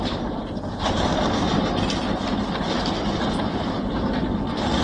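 Doppelmayr triple chairlift's valley-station bullwheel and haul cable running, with the chairs passing round the return: a steady mechanical running noise with faint clatter.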